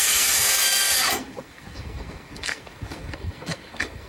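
A small electric motor whirring for just over a second, starting abruptly and then cutting off, like a power drill running. After it come a few faint scattered clicks.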